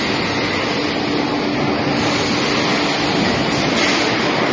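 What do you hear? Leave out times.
Steady industrial noise of an electric overhead bridge crane (Diapem, 15-tonne) hoisting and travelling with a steel coil, with a few sharp knocks.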